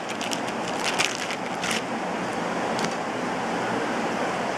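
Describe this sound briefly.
Steady rain as background noise throughout.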